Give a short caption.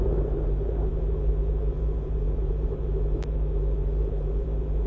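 Steady low rumble and electrical hum from an outdoor nest-camera microphone.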